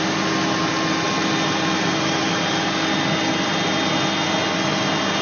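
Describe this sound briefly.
Ride-on vacuum machine's engine and suction fan running steadily with a constant hum, growing gradually louder as it drives closer.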